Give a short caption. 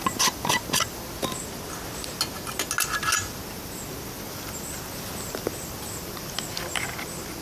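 Small metal clicks and clinks as a brass spirit burner's lids are taken off and the burner is set into a folding steel camp stove.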